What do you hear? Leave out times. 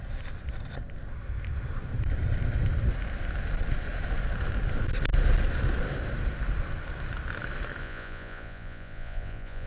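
Wind buffeting the microphone of a skydiver's camera during descent under an open parachute.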